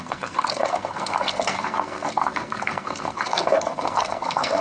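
A wooden stick churning soaked toru (acai palm) fruit in a pot of water, a fast, uneven sloshing and squelching as the fruit flesh is beaten off the seeds to turn the water milky.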